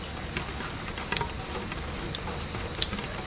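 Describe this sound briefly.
Steady rain pattering on a window pane, with scattered sharp crackles from a wood fire.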